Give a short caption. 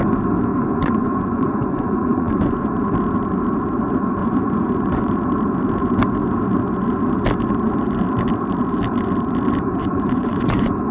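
Riding noise from a bicycle in motion.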